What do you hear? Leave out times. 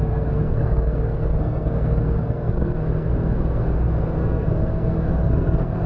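Suzuki Wagon R+'s 1.3-litre VVT petrol engine, heard from inside the cabin, accelerating at full throttle through the gears of its manual gearbox.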